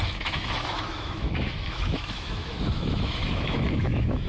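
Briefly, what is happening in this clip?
Wind buffeting the microphone and tyres rolling over a dry dirt trail as a downhill mountain bike descends at speed, with frequent short knocks and rattles from the bike over bumps.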